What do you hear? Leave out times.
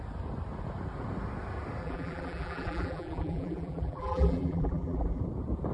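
Wind and road noise from a moving car.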